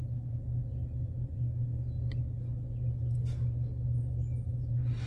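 A steady low rumble, with a short click a little past two seconds in and two brief soft hissing rustles, one past the middle and one near the end.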